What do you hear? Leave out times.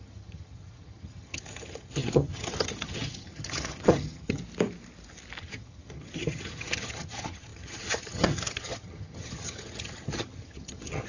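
Hands kneading, folding and stretching thick slime in a glass dish.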